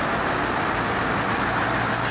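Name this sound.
truck horn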